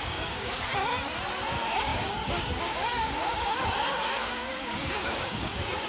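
Radio-controlled off-road buggies racing on a dirt track, their motors whining with a pitch that keeps rising and falling as they accelerate and brake.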